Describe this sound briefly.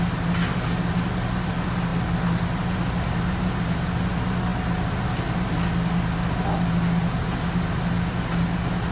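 A steady low mechanical hum, with a few scattered light clicks and knocks.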